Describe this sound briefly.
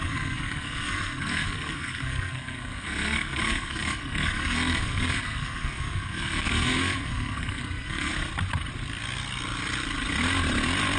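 Dirt bike engine running under way and revving up and down, heard from a camera on the bike, with the clatter of the bike over the trail.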